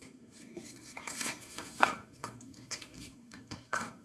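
Metal spoon stirring thick idli batter in a stainless steel bowl, scraping and clinking against the bowl's sides, with sharper clinks about two seconds in and near the end.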